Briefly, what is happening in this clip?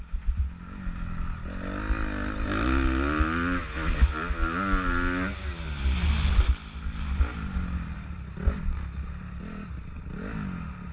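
Honda CRF250R single-cylinder four-stroke dirt bike engine heard from the rider's helmet.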